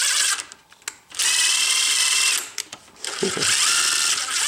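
Cordless drill spinning an M12 x 1.25 tap through a damaged lug nut held in a bench vise, chasing its threads. It runs in three short bursts of steady whine, with brief stops between them.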